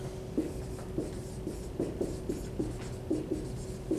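Dry-erase marker writing on a whiteboard: a series of short squeaks, one for each stroke of the letters.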